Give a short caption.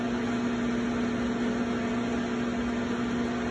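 Electric potter's wheel running with a steady, even hum as it spins a porcelain pot being thrown.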